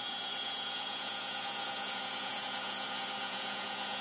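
CNC mini-mill spindle running at 8,000 rpm while a 3/8-inch four-flute carbide endmill side-mills the edge of a quarter-inch mild steel plate, a steady hissing whine.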